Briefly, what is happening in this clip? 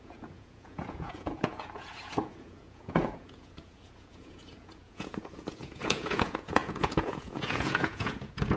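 Handling noises from a cardboard ornament box and a folded paper instruction leaflet: scattered clicks and short rustles.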